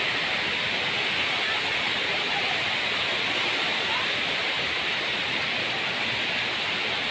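Steady rush of falling water from a nearby waterfall, an even hiss with no breaks.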